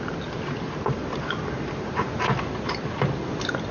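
Small plastic clicks and light knocks as an induction cooktop's copper coil assembly, on its plastic holder, is handled and set back into the cooktop's plastic base. The knocks are scattered, the loudest about two and a half seconds in.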